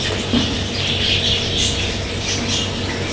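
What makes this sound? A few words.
small animal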